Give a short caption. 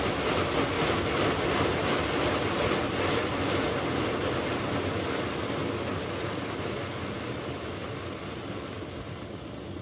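GE 15 kg top-load washing machine in its final spin cycle.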